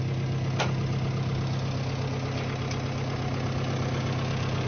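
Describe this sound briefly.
Linde H16T forklift's LPG-fuelled engine running steadily at idle.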